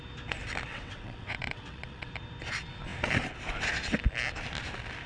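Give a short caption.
Small passenger boat's engine running steadily as it pulls away from shore, with scattered voices and a few knocks and creaks.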